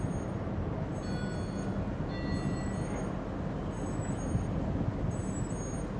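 Steady wind and rumble on the open deck of a moving cruise ship, with a faint high beep repeating about every second and a half.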